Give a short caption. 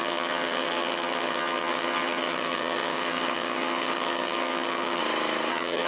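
Small engine on a truck-mounted well-pulling rig running steadily, with a few short sharp clanks over it.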